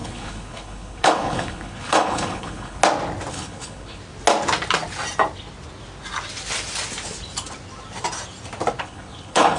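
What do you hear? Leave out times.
A large, heavy forged knife chopping through sticks on a wooden plank.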